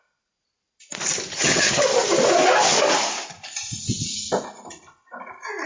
Sound effects > Objects / House appliances
sunroom door open and close at different speeds
close, door, notabanana, open